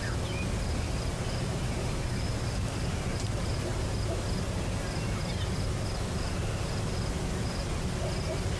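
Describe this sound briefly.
Crickets chirping in a steady, evenly pulsed high trill over a faint low rumble of background noise.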